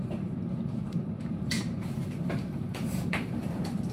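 Okra and meat frying in a wok, with a few sharp pops of spattering oil over a steady low hum.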